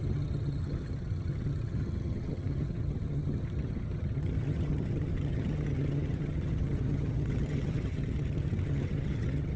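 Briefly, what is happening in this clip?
Honda NC700X motorcycle engine running while riding at road speed, largely buried under a steady, heavy low wind rumble on the camera microphone.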